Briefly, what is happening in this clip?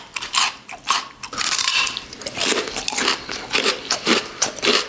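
Loud, close crunching and chewing as large chunks of white radish are bitten off and eaten, with many crisp crunches one after another.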